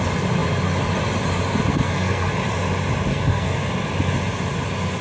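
Kubota DC-70 rice combine harvester running steadily, its diesel engine and machinery working as it cuts standing rice.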